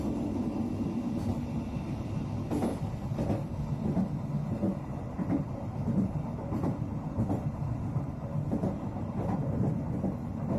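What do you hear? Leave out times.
Passenger train coach running along the track at speed: a steady rumble with irregular clicks and knocks of the wheels over the rails.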